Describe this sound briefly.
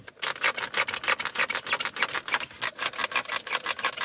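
A 2022 Hyundai Elantra's cabin controls being handled: a run of clicks from the light and indicator stalk and dash buttons.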